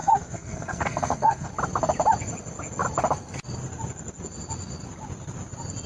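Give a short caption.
White-breasted waterhen (ruak-ruak) calls, a recording used as a trapping lure.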